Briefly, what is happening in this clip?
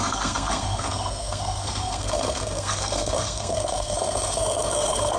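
Bosch Tassimo Vivy T12 capsule machine brewing a Costa Americano: coffee streaming from the spout into a glass mug while the machine runs.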